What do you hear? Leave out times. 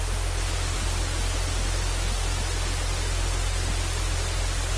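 Loud, steady static hiss over a low electrical hum, with nothing else standing out.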